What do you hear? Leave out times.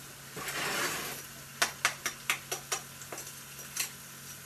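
Metal oven rack and roasting pan being handled at an open oven.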